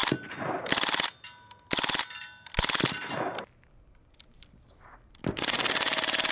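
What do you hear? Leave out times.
Crosman A4P CO2-powered BB gun firing full auto: a single shot, four short rapid bursts, a pause.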